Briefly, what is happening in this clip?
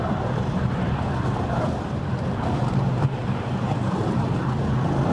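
The 03 Lilliput steam locomotive and its carriages on the 381 mm gauge park railway running steadily, heard from aboard the train: an even running noise of the train on the rails, with some wind on the microphone.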